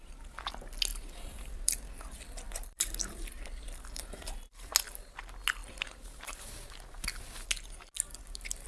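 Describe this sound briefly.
Close-up crunching and chewing as crisp deep-fried Indian snacks such as kachori and samosa are bitten into and chewed, with many short crackly crunches.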